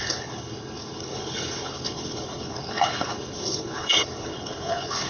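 A steel serving spoon scooping biryani out of an aluminium pot: mostly quiet, with two light clinks of the spoon against the pot about three and four seconds in, the second the louder.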